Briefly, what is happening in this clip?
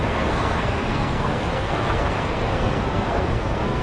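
Ocean surf washing against jetty rocks, with wind buffeting the microphone as a steady low rumble.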